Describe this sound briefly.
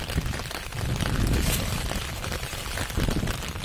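Steady rain falling, with scattered sharp ticks of drops striking close by and a low rumble underneath.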